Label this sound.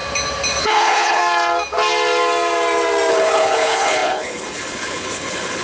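freight train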